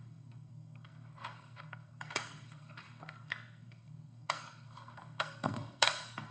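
Small plastic clicks, taps and scrapes as a Magpul PMAG Gen 3 polymer magazine's floorplate is worked loose with a knife tip, to fit a Ranger floorplate. A few sharper clicks come about two, four and five seconds in, over a low steady hum.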